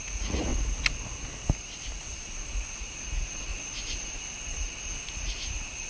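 Steady chorus of insects at dusk, two high pitches droning without a break, with a soft swish about half a second in and a few faint clicks.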